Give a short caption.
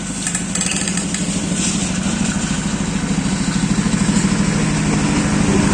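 An engine running with a fast, even pulse, growing steadily louder.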